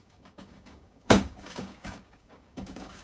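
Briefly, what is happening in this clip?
Cardboard delivery box being handled and opened: rustling and scraping of cardboard, with three sharp knocks.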